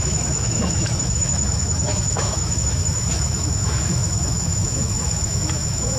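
Steady high-pitched insect chorus, one unbroken tone, over a low background rumble, with a few faint clicks.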